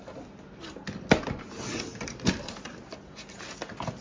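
Creative Memories paper trimmer cutting a sheet of vellum: three sharp clicks from the cutting head, the loudest about a second in, with a scraping rustle of blade and paper between the first two.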